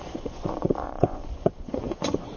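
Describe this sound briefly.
Scattered knocks and clicks of gear being handled in an inflatable boat while a hooked fish is played on a float rod.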